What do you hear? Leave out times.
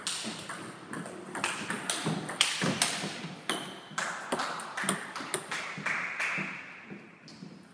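Table tennis rallies: the ball clicking off the rackets and the table in quick alternating ticks.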